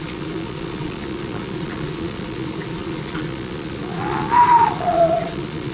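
Steady low background hum, with a brief whistle-like sound about four and a half seconds in that drops from a higher note to a lower one.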